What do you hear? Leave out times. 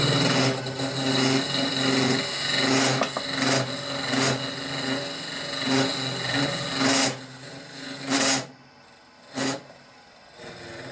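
Wood lathe running with a steady hum while a hollowing cutter on a homemade hollowing rig cuts inside a horse chestnut hollow form, in repeated scraping bursts.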